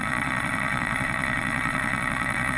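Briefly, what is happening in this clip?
Kawasaki Vulcan 900 V-twin running steadily while riding, under a constant rush of wind noise on the camera microphone.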